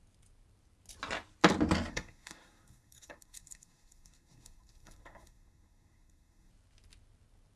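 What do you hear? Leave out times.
Steel lock picks scraping and clicking inside a small brass pin-tumbler padlock's keyway, with faint scattered ticks as the pins are worked under tension.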